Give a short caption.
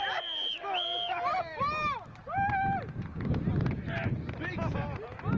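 Several men shouting and calling out on the field as a play ends, voices overlapping.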